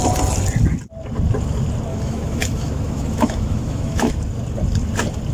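Steady low rumble of wind and water with a few sharp clicks and knocks of handling, after a brief break about a second in.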